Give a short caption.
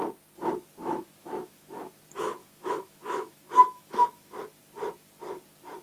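A man's segmented breathing in and out through the mouth.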